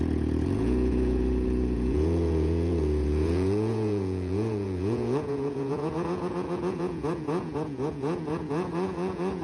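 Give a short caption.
Sport motorcycle engine running with its rear wheel spinning on a paddock stand, winding the tape onto the tyre. It is loud throughout.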